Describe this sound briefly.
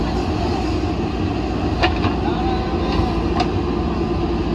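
Diesel engine of a JCB backhoe loader running steadily under load as its backhoe arm digs soil.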